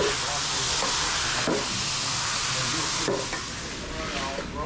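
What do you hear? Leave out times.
Metal squeegee pushing wet shampoo foam across a wool rug: a steady fizzing hiss of the lather.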